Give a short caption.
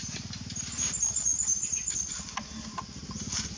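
Dry leaves and sticks rustling and crackling as a puppy and a baby monkey move over them.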